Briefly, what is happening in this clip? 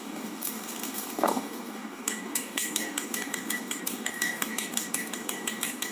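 A metal spoon stirring inside a drinking glass.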